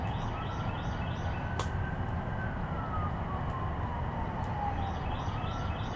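A faint siren wailing, its pitch sliding slowly down, up and down again. A bird gives quick runs of chirps near the start and again near the end, and there is one sharp click about two seconds in.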